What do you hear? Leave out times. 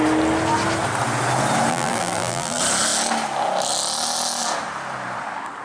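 Sports car engines accelerating hard away. The pitch climbs and drops back again and again as they change up through the gears.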